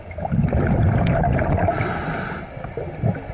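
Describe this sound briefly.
Scuba diver breathing through a regulator, heard underwater.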